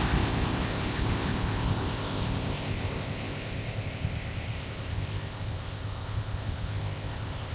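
Waterfall pouring into its plunge pool, a steady loud rush of water that eases slightly about halfway through.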